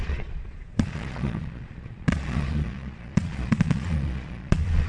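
Aerial firework shells bursting in a string of sharp bangs, about one a second, with a quick cluster of three or four bangs a little past the middle. A low rumbling echo rolls on between the reports.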